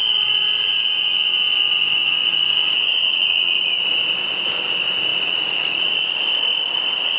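A loud, steady high-pitched tone over a noisy background hiss.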